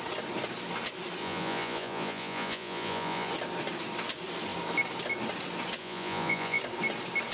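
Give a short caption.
Duplo 1060 twin-tower paper collator running, feeding sheets out onto its stacking tray: a steady mechanical whir with regular sharp clicks and now and then a short run of high chirps.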